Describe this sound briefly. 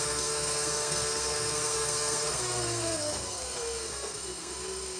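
Small Lego electric motor whining as it drives a Lego Technic DOHC engine model slowly through its gears and timing chain.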